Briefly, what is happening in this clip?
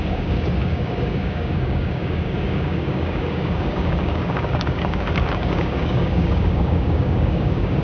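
Automatic car wash heard from inside the car: a steady low rumble of the wash machinery with water and foam washing over the windshield and roof.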